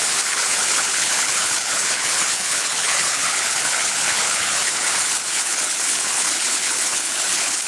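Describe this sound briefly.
Heavy hail pelting down: a loud, dense, continuous clatter of countless hailstones striking the surfaces around.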